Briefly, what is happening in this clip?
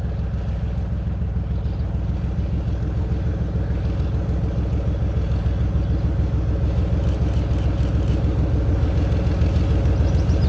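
Soviet M62 diesel locomotive's 14D40 two-stroke V12 engine running with a fast, even pulse as it hauls a container freight train.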